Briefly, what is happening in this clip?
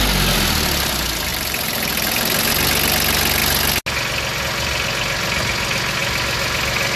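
Yanmar Ke-4 compact tractor's diesel engine idling steadily.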